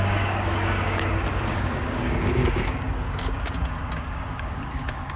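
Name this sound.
vehicle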